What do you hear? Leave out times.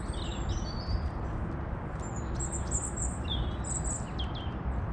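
Small songbirds chirping and singing, many short high-pitched calls and trills overlapping, over a steady low background rumble.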